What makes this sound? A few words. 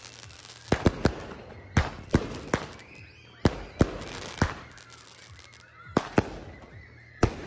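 fireworks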